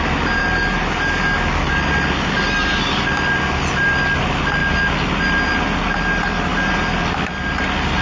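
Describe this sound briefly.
Diesel engine of a JCB backhoe loader working.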